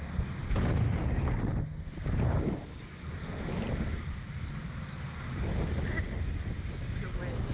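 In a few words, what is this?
wind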